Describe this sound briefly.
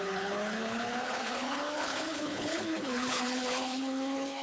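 Lucchini sports-prototype race car's engine at high revs. Its pitch climbs, drops sharply and climbs again as it accelerates hard through the gears.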